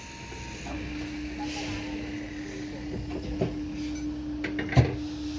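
Construction site sounds: a steady machine hum starting about half a second in, with a few sharp knocks, the loudest a little before the end.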